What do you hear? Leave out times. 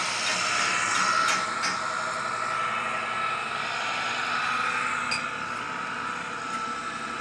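Electric pipe threading machine running steadily with a whine while threading a black steel pipe, cutting oil being applied at the die head.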